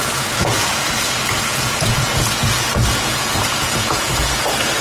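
Mutton pieces sizzling in the juices they have released in a non-stick kadai, while a wooden spatula stirs them. A few sharp knocks of the spatula against the pan.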